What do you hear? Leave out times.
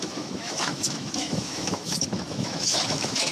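Wind and water noise aboard a Tasar sailing dinghy while it tacks, with rustling and knocks close to the microphone as the crew shift across the boat.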